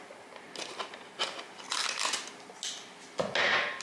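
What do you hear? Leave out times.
Irregular crinkling and rustling of a paper seed packet and thin plastic seedling trays being handled, with clear sticky tape pulled from its roll.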